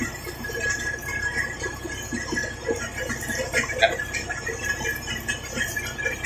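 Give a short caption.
Fish and shrimp being picked from a pile on deck and tossed into plastic baskets: many small soft wet slaps and ticks, over a steady low hum from the fishing trawler's engine and a faint steady high whine.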